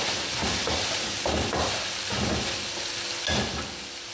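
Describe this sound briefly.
Chicken and peas sizzling in a non-stick wok while a wooden spatula stirs them, knocking and scraping against the pan several times.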